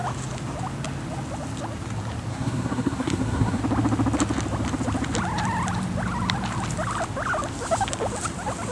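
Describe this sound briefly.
Guinea pigs crunching dry pellet food from a bowl: a steady run of small, quick crunching clicks. A low pulsing rumble comes and goes a few times.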